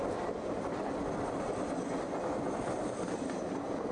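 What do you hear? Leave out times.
Triple Crown RoadRailer trailers rolling past close by on their rail bogies: a loud, steady rumble of steel wheels on rail, with occasional clicks as wheels cross rail joints.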